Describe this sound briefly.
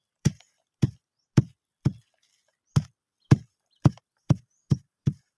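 A hand-held stone pounding a piece of wood against a larger rock.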